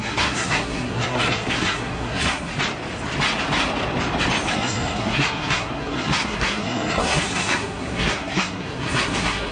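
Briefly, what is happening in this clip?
Freight train of fully loaded petroleum-gas tank wagons running on the track: a steady rumble with rapid, uneven clacks of the wheels over rail joints.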